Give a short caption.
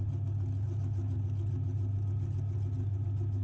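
Belt-driven electric meat grinder running steadily, its electric motor giving a loud, steady low hum as raw meat is fed through and minced.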